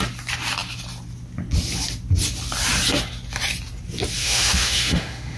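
Magic: The Gathering cards being gathered up off a table and squared into a stack: faint sliding and rustling swishes with a few light taps.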